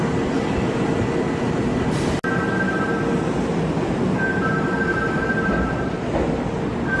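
Steady rumble and hum of Kintetsu electric commuter trains at a station platform. A few brief, steady high two-note tones sound in the second half.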